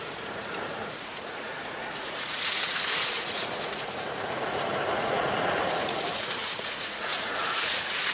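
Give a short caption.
Dry grass crackling and rustling as hands fold a tinder bundle around a glowing char-cloth ember from a flint and steel.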